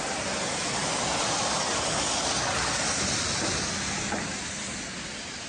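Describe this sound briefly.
A vehicle passing close by.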